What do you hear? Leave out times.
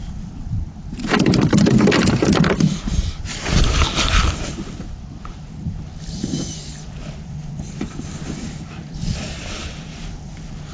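Handling noises in a plastic fishing kayak: bumps and scuffs against the hull and rustling of a waterproof jacket as a hand reaches for a small fish on the deck.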